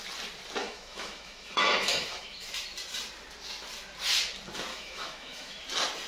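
Metal cooking pots and utensils clinking and knocking now and then, with one sharp clank about one and a half seconds in.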